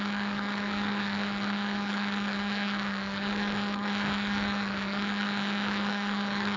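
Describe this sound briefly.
HobbyKing Bixler's electric motor and pusher propeller running steadily in flight, picked up close by the plane's onboard camera.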